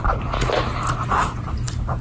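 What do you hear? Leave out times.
A cat biting and chewing at a hard stick-shaped treat, making irregular small clicks and crunches.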